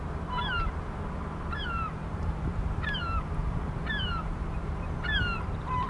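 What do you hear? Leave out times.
A gull calling.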